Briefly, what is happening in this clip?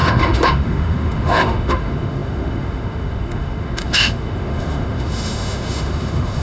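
Shoe-shining kit being handled: a few clinks and clatters of brushes and polish tins set down on stone.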